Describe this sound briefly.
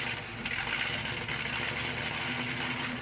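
1970 Camaro SS V8 engine running at low speed while the car is driven slowly across the floor, a steady loud exhaust note with small rises in revs.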